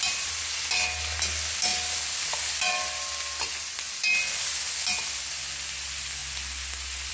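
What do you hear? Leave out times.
Sliced onions sizzling in a stainless steel pan, close to browning, with metal tongs clicking against the pan at irregular intervals as they are tossed.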